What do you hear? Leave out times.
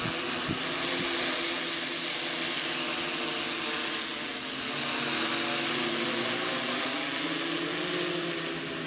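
Quadcopter's electric motors and propellers whining steadily in flight, the pitch wavering a little.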